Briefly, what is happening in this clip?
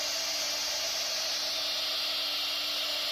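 CNC router spindle running at speed as its fine carving bit cuts a relief pattern into a wooden panel: a steady high hiss over a constant low hum.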